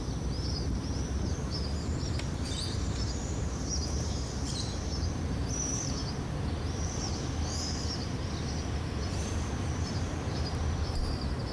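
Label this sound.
birds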